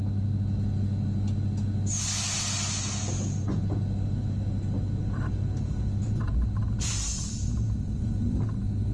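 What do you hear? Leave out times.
Regional train heard from the driver's cab.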